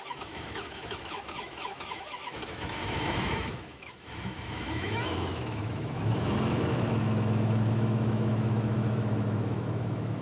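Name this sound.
engine; sled dog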